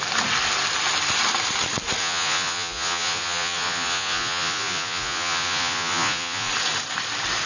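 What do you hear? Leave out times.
Hot ghee sizzling steadily in a non-stick frying pan with browned onions as raw chicken pieces go in, with a couple of sharp clicks from the spatula.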